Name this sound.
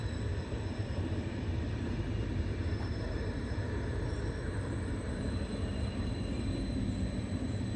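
train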